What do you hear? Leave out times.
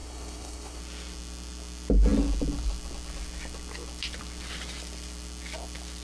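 Steady electrical mains hum, broken by a few knocks and handling bumps.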